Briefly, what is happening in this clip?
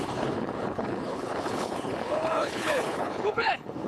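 Steady rushing and rumbling of a vehicle moving along a gravel road, with wind on the microphone.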